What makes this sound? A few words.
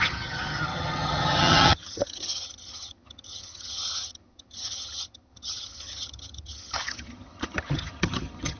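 fish flapping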